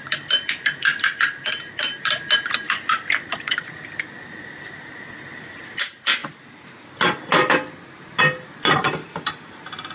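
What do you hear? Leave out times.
A fork beating eggs in a ceramic bowl.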